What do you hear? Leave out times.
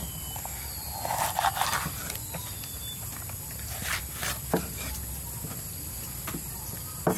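Knife chopping on a wooden cutting board.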